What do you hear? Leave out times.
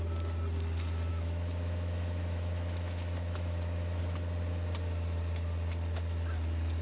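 Compact tracked skid-steer loader's engine running steadily close by.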